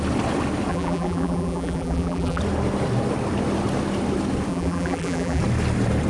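Boat's motor running with a steady low hum, with wind noise on the microphone.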